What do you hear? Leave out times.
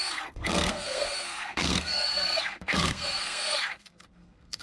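Milwaukee M12 Stubby cordless impact wrench running the lug nuts off a wheel one after another.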